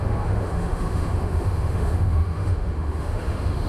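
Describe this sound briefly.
Steady low rumble of a TTC Line 1 Toronto Rocket subway train running between stations, heard from inside the car.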